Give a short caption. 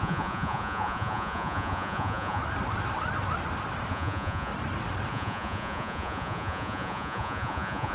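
Emergency vehicle siren wailing in slow rises and falls of pitch, over a steady rushing background noise.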